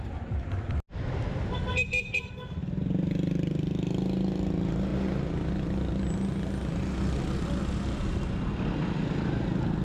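Street traffic: a vehicle horn toots briefly in a few quick pulses about one and a half seconds in, then a steady engine drone takes over.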